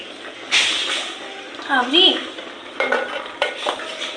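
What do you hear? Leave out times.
A metal ladle stirring and scraping in an aluminium pot of rice pudding, with light clinks and knocks of plastic containers, lids and a bowl being handled.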